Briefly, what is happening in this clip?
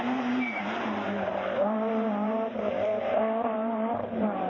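Rally car engine revving hard, its pitch climbing and dropping again and again as the car accelerates, changes gear and lifts off for the bends.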